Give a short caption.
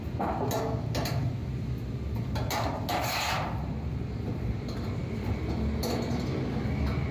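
Metal clinks and knocks as the steel feed-support rods of a satellite dish are handled and fitted to the dish's metal rim and their nuts fastened. There are many separate sharp taps.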